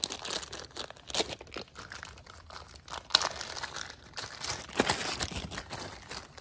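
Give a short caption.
Thin plastic zip bag crinkling and rustling as a battery pack is handled and pulled out of it: irregular crackles, with a few sharper ones.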